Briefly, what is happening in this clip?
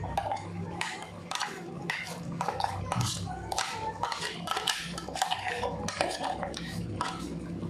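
A spoon clinking and scraping against a steel bowl as thick green masala paste is knocked out into a steel pan, in repeated short knocks and scrapes.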